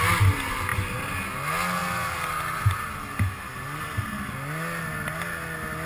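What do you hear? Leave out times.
Polaris snowmobile engine running under a constantly changing throttle.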